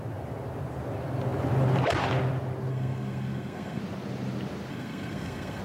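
Golf iron shot from the fairway: a swish of the downswing that swells, then a single sharp crack of the clubface striking the ball about one and a half seconds in, over faint open-air ambience.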